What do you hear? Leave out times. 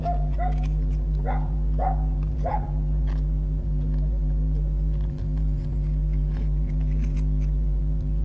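Steady electrical mains hum throughout, with faint snips of zigzag scissors cutting fabric and a tea bag.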